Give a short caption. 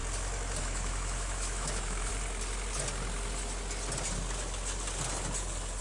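A David Brown 780 diesel tractor running steadily as it pulls a hay tedder.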